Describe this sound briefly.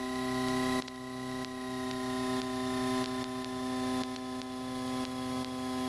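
Cessna 152's four-cylinder Lycoming O-235 engine and propeller running steadily at low power on the ground, a drone heard from inside the cockpit.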